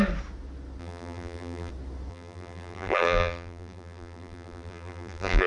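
White husky barking close to the microphone: three separate barks about two and a half seconds apart, each short and dropping in pitch.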